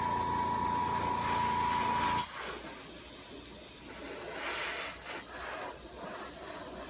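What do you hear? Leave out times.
Iwata airbrush spraying paint with a steady hiss of compressed air.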